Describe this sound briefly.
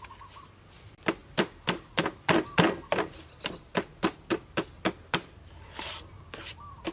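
A spoon beating a batter of flour, egg and water in a metal bowl.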